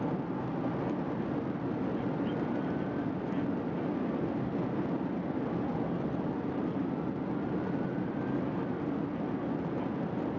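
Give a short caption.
Steady road and wind noise from a police car driving at about 130 mph.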